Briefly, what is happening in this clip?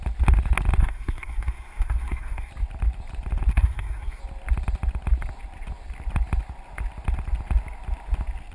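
Mountain bike rolling over a rough gravel forest road, heard from an action camera on the bike or rider: a steady run of irregular knocks and rattles as the tyres and frame jolt over the stones, with wind rumble on the microphone.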